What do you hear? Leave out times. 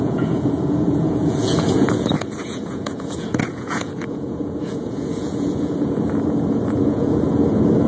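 Steady in-car engine and road noise of a car driving along a highway.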